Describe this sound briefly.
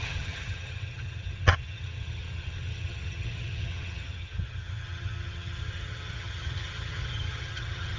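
Polaris Ranger 6x6 side-by-side's engine running at low speed through mud and standing water.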